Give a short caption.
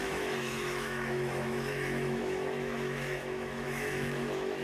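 Earth Shaker monster truck's supercharged V8 engine at high revs while the truck balances on two wheels.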